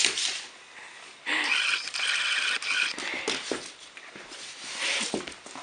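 A puppy's claws scrabbling and tapping on a slippery wooden floor, with a short high-pitched squeal about a second in.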